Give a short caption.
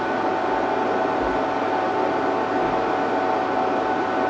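Power inverter under heavy load from an electric kettle: a steady whir with a low hum and a couple of steady high whining tones.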